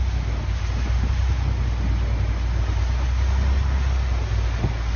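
Wooden canal boat's engine running steadily under way, with water washing along the hull and wind buffeting the microphone.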